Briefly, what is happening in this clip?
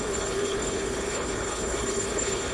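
Ozone generator running with a steady hum and an even hiss underneath, while it ozonates a jar of water.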